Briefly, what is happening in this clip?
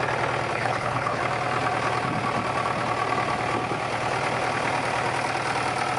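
1954 Fordson Major's four-cylinder diesel engine idling steadily.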